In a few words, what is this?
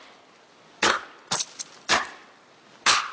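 hand saw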